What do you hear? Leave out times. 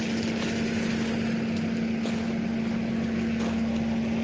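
A steady engine hum over a rushing hiss.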